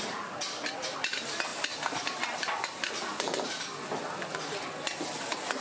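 Minced garlic and rice sizzling in hot oil in a wok, with a metal spatula repeatedly scraping and clattering against the wok as it stirs.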